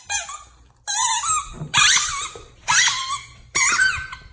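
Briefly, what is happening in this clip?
Squeaky ball toy squeaking over and over as a corgi chews it: runs of short, wavering high squeaks with a couple of brief pauses.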